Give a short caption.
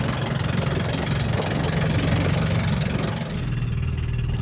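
Engine of a motorised outrigger boat (bangka) running at a steady pitch.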